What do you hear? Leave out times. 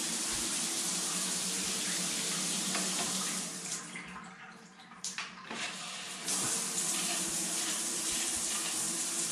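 Grohe Euphoria SmartControl shower system turned on at its push buttons.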